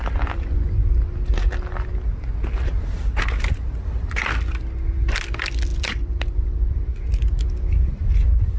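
Irregular crunching footsteps, with two sharp clicks about halfway through, a second and a half apart.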